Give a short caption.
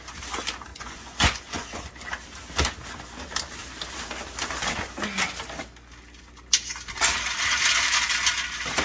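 Crinkling and rustling of a paper bag inside a plastic bag as live blue crabs are pulled out, with sharp clicks and knocks from metal tongs and crabs against the stainless pot and its ice.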